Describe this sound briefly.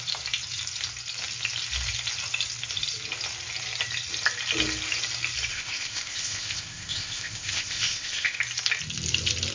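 Garlic longganisa sausages sizzling and crackling as they fry in their own rendered fat in a metal pan, the water they were simmered in now boiled off.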